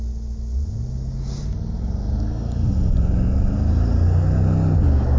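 Mercedes-AMG G63's twin-turbo V8 accelerating, rising in pitch with upshifts about three seconds in and again near five seconds, and growing louder as the SUV approaches.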